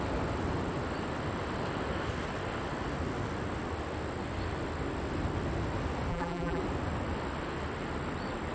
Traffic Sound, On the coast, Sound of the waves
Zoom H2n MS +XY